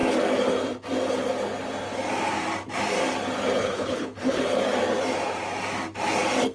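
A sandpaper-faced 14-inch radius block rubbing lengthwise over stainless steel frets, levelling them. It runs as long even strokes of one to two seconds each, five in all with brief breaks between, and stops just before the end.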